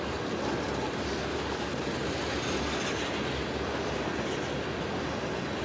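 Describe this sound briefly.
A freight train of tank cars rolling past, a steady rumble of steel wheels on the rails.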